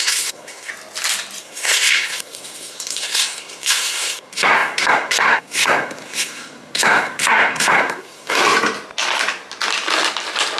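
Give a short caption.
A chef's knife chopping an onion and ginger on a wooden cutting board, in uneven runs of sharp knocks with short pauses.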